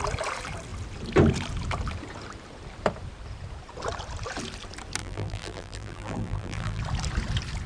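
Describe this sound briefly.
Water moving against a drift boat's hull, with scattered small knocks and bumps from the boat and low wind rumble on the microphone.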